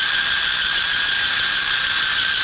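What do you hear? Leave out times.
Small battery-powered electric motor driving the plastic gears of a homemade tracked model tractor: a steady high mechanical whine with a gear rattle.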